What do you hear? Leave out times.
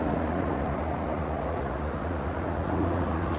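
Steady low rumble of background noise.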